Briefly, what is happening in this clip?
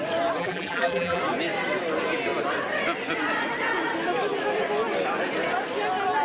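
Crowd chatter, many voices talking at once in a dense, steady babble.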